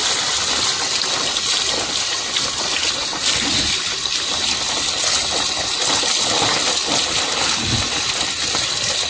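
Water running steadily from an outdoor tap and splashing over a dressed goat carcass and the plastic sheet beneath it as the carcass is washed.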